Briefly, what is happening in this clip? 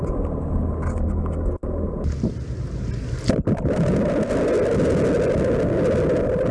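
Boat motor running with water rushing past the hull and wind on the microphone.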